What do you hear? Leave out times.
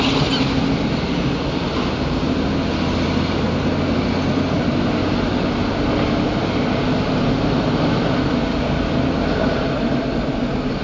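Steady road noise inside a moving car: engine hum and tyres on pavement.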